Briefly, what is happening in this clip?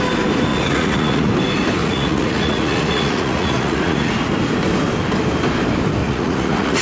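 Freight cars of a long mixed freight train rolling past on a curve: a steady rumble of steel wheels on rail with clicks from the rail joints.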